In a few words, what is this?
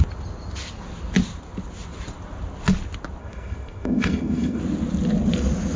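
knock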